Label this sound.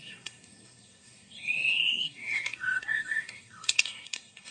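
shama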